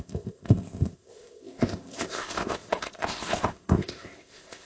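Paper pages of a picture book being turned by hand: an uneven rustling and crinkling of paper with small taps and clicks of handling.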